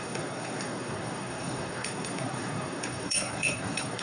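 Metal spoon stirring a thick sauce in a small glass bowl: faint, with a few light clicks of the spoon against the glass, the loudest about three seconds in.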